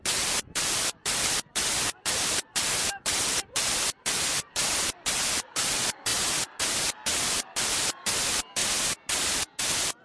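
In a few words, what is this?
static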